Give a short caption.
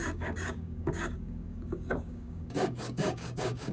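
Small wooden-bodied hand plane taking short strokes over Douglas fir, its blade shaving the wood with a dry scrape.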